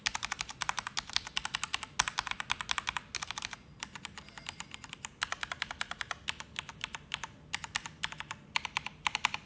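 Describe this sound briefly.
Typing on a Mountain Everest Max mechanical keyboard with Cherry MX Red linear switches.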